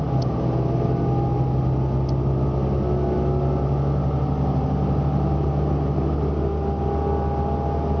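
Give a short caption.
Inside a 2011 New Flyer XD40 transit bus at highway speed: its Cummins ISL9 diesel engine drones steadily under road and tyre noise, with slowly drifting higher tones from the driveline.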